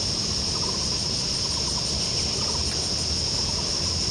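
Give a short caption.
Steady high-pitched drone of insects.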